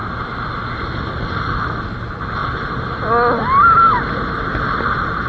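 A steady rushing noise, with a person's short rising whoop about three seconds in.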